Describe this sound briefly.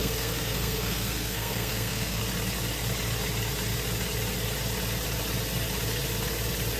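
Pressure washer engine running steadily while a rotary surface cleaner spins over concrete, its water jets making a constant hiss.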